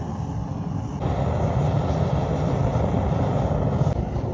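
Homemade gas forge burner running, a steady rushing noise. About a second in it becomes louder and hissier, then drops back to the fainter rush near the end.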